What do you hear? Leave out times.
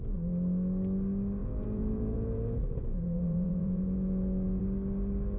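Tuned Audi S1 Sportback's 2.0 TFSI turbocharged four-cylinder at full throttle from a standstill.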